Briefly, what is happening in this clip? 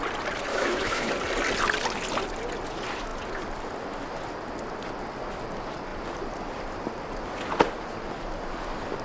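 Steady outdoor hiss.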